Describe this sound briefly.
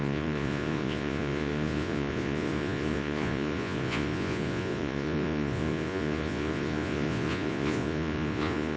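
A wok of chicken and tofu simmering in sauce on a gas stove: a steady rushing noise with a faint low hum.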